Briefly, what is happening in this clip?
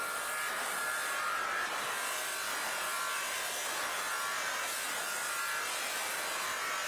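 Electric abrasive power tool grinding or polishing steel: a steady hissing grind with a faint whine, running at an even level.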